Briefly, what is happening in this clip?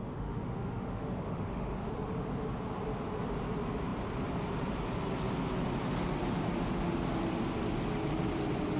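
Santiago Metro Line 1 train running, loud.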